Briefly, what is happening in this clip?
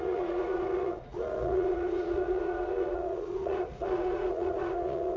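Steam locomotive whistle of Denver & Rio Grande Western 491, sounded as three long blasts with brief breaks between them as the engineer pulls the whistle cord.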